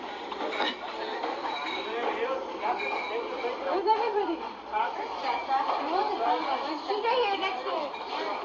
Sound effects > Human sounds and actions
family shopping
family vacation walking outlets.
shop, public, vacation, family